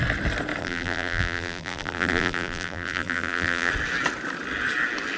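A bicycle rolling on pavement, its freewheel hub buzzing with fast ticking while coasting. The ticking fades briefly two or three times, when the rider pedals. A low road and wind rumble runs underneath.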